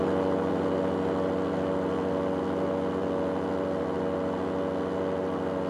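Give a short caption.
Paramotor engine and propeller running steadily in flight.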